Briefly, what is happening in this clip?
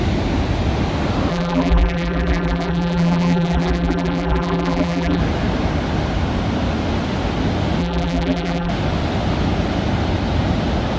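River rapids: white water rushing over boulders, a loud, steady rushing noise with no let-up.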